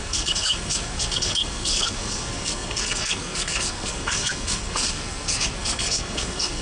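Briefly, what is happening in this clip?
Felt-tip marker squeaking on paper as letters are written: many brief, high squeaks in quick irregular strokes, over a steady faint hiss.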